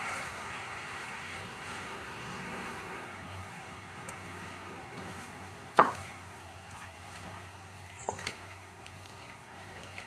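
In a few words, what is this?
pouring liquid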